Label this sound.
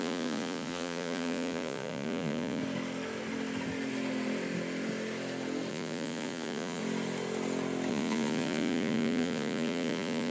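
lawn tractor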